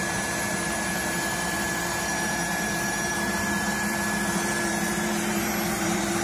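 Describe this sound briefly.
Vacuum cleaner running steadily with a motor whine, its wand drawing dust from refrigerator coils.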